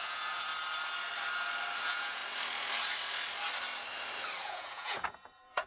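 Evolution sliding mitre saw running and cutting through a stack of three wooden boards at once. The blade runs steadily through the cut, then the motor winds down with a falling whine about four and a half seconds in, followed by a few sharp knocks.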